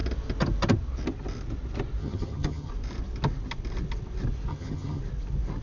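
Screwdriver turning the mounting screws of a car's Android head unit in the dash: faint, scattered clicks and ticks of metal on metal, with a sharper click about half a second in.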